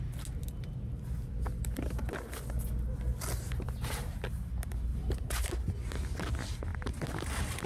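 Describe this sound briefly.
Irregular rustling, crackling and sharp clicks of handling noise, the phone and clothing rubbing and knocking against cardboard boxes in a cramped space, over a steady low hum.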